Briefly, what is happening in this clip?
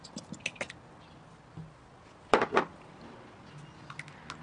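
Sharp knocks and taps of small ceramic bowls and a spatula against a wooden mixing bowl as egg, oil and yoghurt are tipped in.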